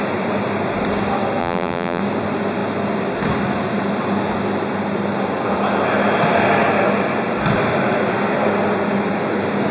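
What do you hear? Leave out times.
Basketball bouncing on a wooden court and players' voices calling out, echoing in a large sports hall, over a steady hiss.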